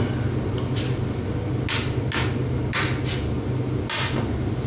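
Xiangqi pieces being set down on the board: several sharp clicks, the loudest about four seconds in, over a low steady hum.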